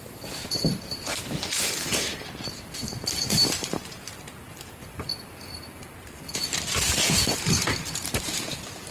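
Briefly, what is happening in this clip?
Thin plastic flyer strapping strips rustling and skittering on a wooden floor as a cat bats and pounces on them, in irregular bursts of scuffling with a few sharp clicks.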